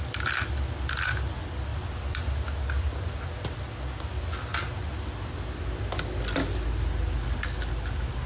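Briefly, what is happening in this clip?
Small hard-plastic toy vehicles clicking and clacking as they are handled and turned over.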